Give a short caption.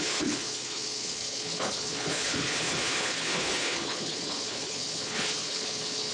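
Numatic Hetty canister vacuum running steadily with a constant hum, its hand tool cleaning beard trimmings and nail clippings off a bathroom counter. A few sharp knocks cut in now and then.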